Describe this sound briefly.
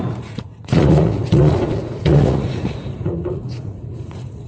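Metal clanks and knocks from a wrench and hands working on a belt-drive blower motor's mount.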